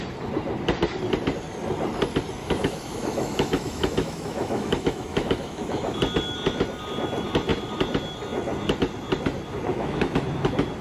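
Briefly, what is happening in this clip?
Battery-powered toy trains running on plastic track: a dense, irregular clatter of clicks as their wheels run over the rail joints, over a steady mechanical hum.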